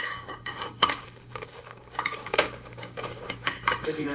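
Scissors cutting through a baked pizza and its crust: a string of irregular snips and crunches.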